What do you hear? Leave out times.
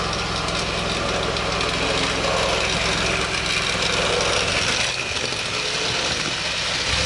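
Model train running on the layout: a steady low mechanical hum with a light hiss.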